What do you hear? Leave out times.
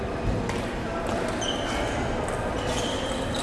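Table tennis rally.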